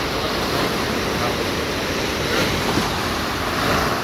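Small ocean waves breaking and washing up a sandy shore in a steady hiss, with wind rumbling on the microphone.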